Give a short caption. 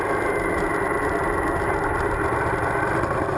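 Suzuki DL1000 V-Strom's V-twin engine running on the move, its pitch rising and falling gently with the throttle, over a steady rush of wind and road noise.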